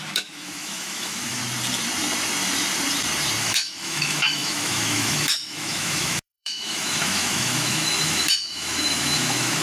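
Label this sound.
hammer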